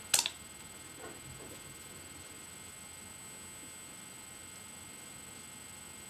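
Steady background hiss with a thin, high, constant whine, broken about half a second in by one sharp click or knock, the loudest sound.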